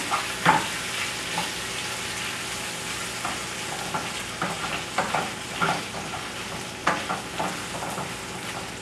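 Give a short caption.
Chopped bacon sizzling as it fries in a frying pan over a gas flame. A utensil scrapes and taps the pan as it is stirred, with many sharp clicks scattered through the frying hiss.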